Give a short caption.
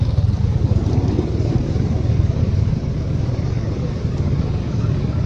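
A motor vehicle's engine running steadily, a low rumble.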